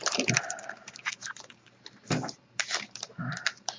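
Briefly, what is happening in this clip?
Baseball trading cards being handled and flipped through by hand.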